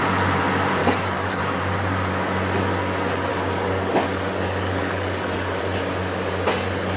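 Class 142 Pacer diesel multiple unit pulling away, a steady diesel drone that eases slightly as it goes. Three sharp clicks come at shortening intervals.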